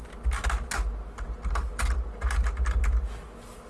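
Typing on a computer keyboard: about a dozen irregular key clicks, each with a dull low thump, a reply comment being typed.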